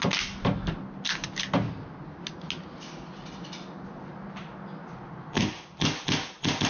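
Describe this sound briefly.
A few handling clicks.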